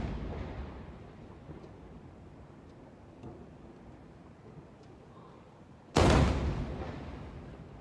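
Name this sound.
fireworks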